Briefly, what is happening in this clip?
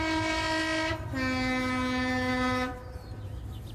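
Diesel locomotive's two-tone horn sounding a long high note.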